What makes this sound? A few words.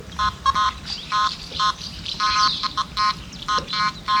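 metal detector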